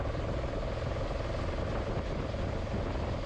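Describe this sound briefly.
A steady motor drone with a few held tones over a low rumble, mixed with wind noise, unchanging throughout.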